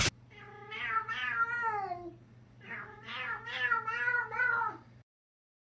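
A loud, noisy sound cuts off under half a second in. A domestic cat then meows twice, two long drawn-out meows that waver up and down in pitch, separated by a short gap.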